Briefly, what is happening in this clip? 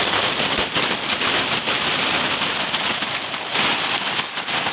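A mass of sealed Lay's chip packets tumbling onto a heap, a dense crackling rustle of plastic bags.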